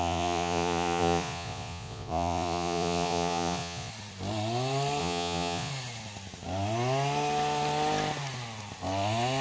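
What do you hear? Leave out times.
VST brush cutter's small petrol engine driving a tiller attachment through soil.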